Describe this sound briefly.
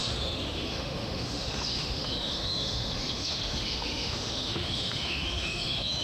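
Many songbirds singing together in a dense dawn chorus of overlapping chirps and trills, over a steady low rumble.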